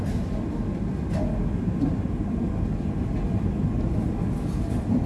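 Steady low rumble of background room noise, with a few short, soft clicks and rustles from handling food and its wrapping.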